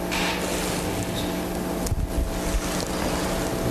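A steady drone of several held low tones over a hiss, with a dull thump a little past halfway.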